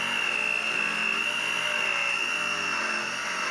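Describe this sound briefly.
Handheld corded electric drill boring a Euro hinge cup hole in a laminated board, the motor running continuously as the bit cuts slowly.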